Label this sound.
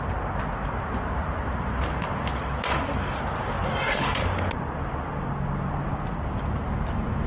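kick scooter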